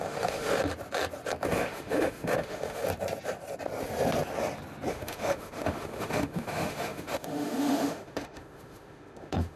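A flat shoelace being pulled out through the eyelets of a white Nike sneaker: a run of short, uneven drags of the lace against the eyelets and the shoe's upper. It stops a little after eight seconds in, and one single knock follows near the end.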